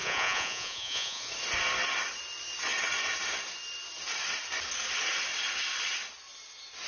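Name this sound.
cordless drill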